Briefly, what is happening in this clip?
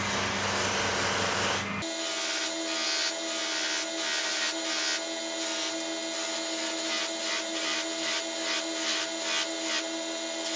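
Lathe-mounted buffing wheel spinning while a wooden bracelet is pressed against it, the wood rubbing on the wheel over the steady run of the machine.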